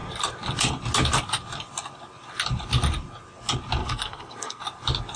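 Typing on a computer keyboard: faint, irregular keystrokes in short runs.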